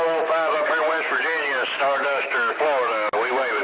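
A voice coming in over a CB radio receiver, talking without a break, with a faint low hum underneath.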